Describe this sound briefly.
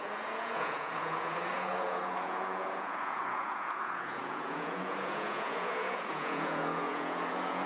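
Sports car engines accelerating hard along a street.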